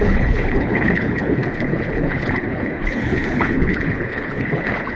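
Steady noisy water ambience in a large indoor test basin, with a faint steady high tone underneath and a few faint ticks.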